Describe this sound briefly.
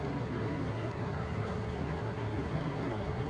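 A heavy engine running steadily, a constant low drone.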